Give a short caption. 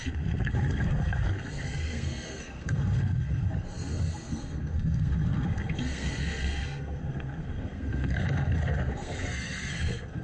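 Scuba diver breathing through a regulator underwater.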